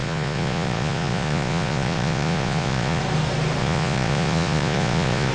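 Steady low hum with a faint hiss above it: room background noise while nobody speaks.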